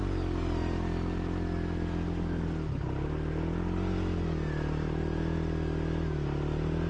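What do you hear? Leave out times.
ATV engine running as it is driven through deep mud, its revs rising and falling over and over as the throttle is worked.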